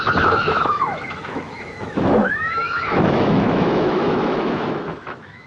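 Children screaming inside a school bus as it swerves and rolls onto its side, with high wavering screams at the start and again about halfway, then a long noisy rumble of the crash that fades near the end.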